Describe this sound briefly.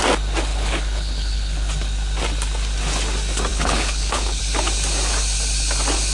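Banana leaves and dry leaf litter rustling and crackling as they are handled and laid on the forest floor.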